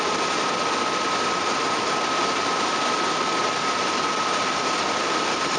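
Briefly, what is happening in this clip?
A ferry's engines running steadily under way, a constant drone with a steady high whine over the churn of the wake.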